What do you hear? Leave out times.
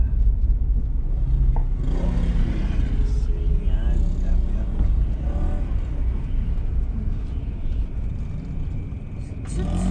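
Road and engine noise inside the cabin of a moving car: a steady low rumble, with faint voices at times.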